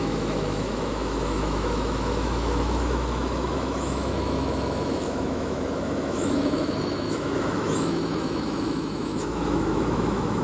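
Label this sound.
truck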